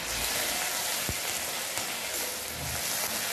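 Fried onions, ginger-garlic paste and green chillies sizzling steadily in hot oil in a metal kadai while being stirred, with two sharp clicks. This is the masala being sautéed (kosha) before the tomato goes in.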